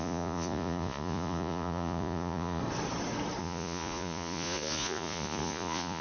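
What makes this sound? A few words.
fish handling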